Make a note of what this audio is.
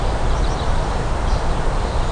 Soundscapes > Urban
Recorded 15:06 24/12/25 In this ambience are mainly tuis and chaffinches, but also greenfinches, silvereyes, fantails etc. There’s some distant traffic and a playground where some drum sound comes from throughout the recording. Also two dog walkers, and a bit of wind in the middle. Zoom H5 recorder, track length cut otherwise unedited.